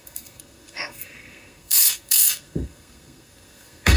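Hand spray bottle misting water onto watercolor paper to wet it: two quick squirts about two seconds in. Near the end there is a short thump.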